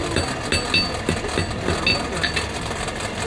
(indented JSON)
{
  "title": "vianden, castle, blacksmith",
  "date": "2011-08-09 21:18:00",
  "description": "A blacksmith working with traditional tools and an open fire, demonstrating traditional handcraft skills surrounded by Visitors.\nVianden, Schloss, Schmied\nEin Schmied arbeitet mit traditionellen Werkzeugen und einem offenen Feuer, er demonstriert traditionelle Handwerkskunst, umringt von Zuschauern.\nVianden, château, forgeron\nUn forgeron travaillant avec des outils traditionnels sur un feu ouvert, présentant l’art traditionnel de son métier aux visiteurs qui l’entourent.\nProject - Klangraum Our - topographic field recordings, sound objects and social ambiences",
  "latitude": "49.94",
  "longitude": "6.20",
  "timezone": "Europe/Luxembourg"
}